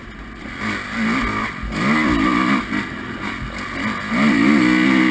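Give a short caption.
Kawasaki dirt bike engine under hard riding, revving up and easing off again and again, its pitch climbing in several loud surges. One sharp knock sounds late on.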